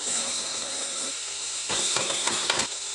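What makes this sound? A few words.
power drill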